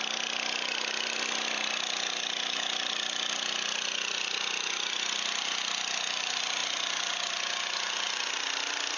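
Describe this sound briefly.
Small International Harvester garden tractor engine running hard under load as it drags a weight sled in a stock-class tractor pull. The engine note stays loud and steady, wavering slightly in pitch.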